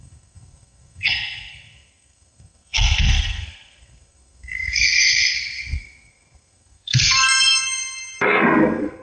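A string of separate short sounds. A high clink comes about a second in, then a knock with a heavy low thud. A held high tone follows about four and a half seconds in, and a bright ringing ding with many overtones near the middle of the second half, trailing into a rustle and another knock at the end.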